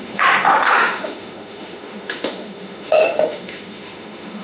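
A plate clattering against a tiled floor: a few short knocks and scrapes, the sharpest about three seconds in.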